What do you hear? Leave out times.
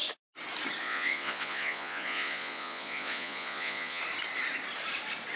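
A chorus of many birds chirping and calling together.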